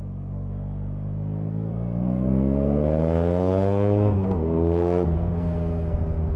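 BMW R nineT's air/oil-cooled boxer twin, heard from the rider's seat, running steadily and then revving up hard under acceleration. There is a quick upshift about four and a half seconds in, and a second later the revs drop again and the engine settles to a steadier, quieter run.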